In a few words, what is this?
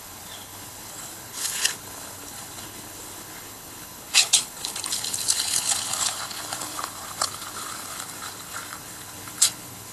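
kettle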